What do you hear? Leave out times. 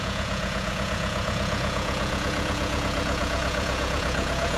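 Sumitomo S160 excavator's diesel engine running with its hydraulics working as the boom and bucket are moved, with a few metallic clanks from the arm and bucket.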